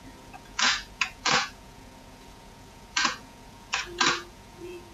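About six sharp clicks at a computer, irregularly spaced, some in quick pairs: mouse clicks and keys as the flowchart is edited.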